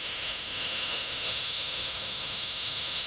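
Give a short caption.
Compressed air hissing from a shop air line blown into the vents of a portable 12 V tire inflator.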